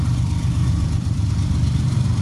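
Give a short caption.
Freight cars of a CSX mixed train rolling past, their wheels clattering over the rail joints.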